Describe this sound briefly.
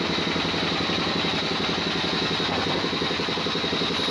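Sawmill vertical band saw running steadily.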